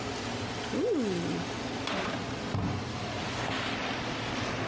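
A kitchen oven door shutting with a sharp knock just under three seconds in, after a lighter click, over a steady fan hum. A short tone that rises and falls comes about a second in.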